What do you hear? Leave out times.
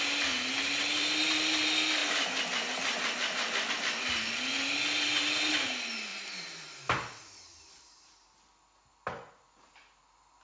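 Personal blender motor running on a thick pesto of basil, pine nuts, parmesan and olive oil. Its pitch sags and recovers a few times under the load.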